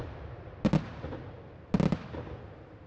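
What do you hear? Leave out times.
Aerial firework shells bursting one after another: about a dozen sharp booms, some in quick pairs, each trailing off in a rolling echo.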